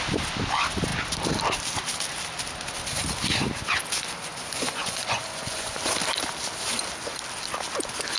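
Coonhound–Labrador mix playing in snow: short, irregular dog sounds scattered among the crunch of paws and boots on snow.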